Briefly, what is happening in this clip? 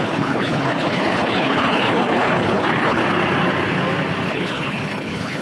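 A motor vehicle passing by.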